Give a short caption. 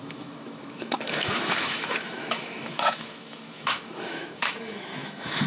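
Handling noise: faint rustling with scattered sharp clicks.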